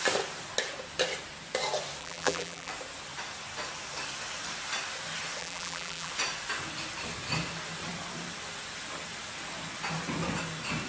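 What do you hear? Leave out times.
Pork pieces sizzling in hot oil in a metal wok while a metal ladle scrapes and knocks against the pan in quick strokes.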